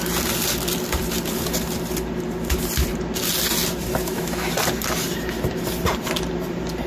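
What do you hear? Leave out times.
Cardboard kit box and plastic packaging being handled: the box sliding open and plastic bags crinkling, with a few sharp clicks.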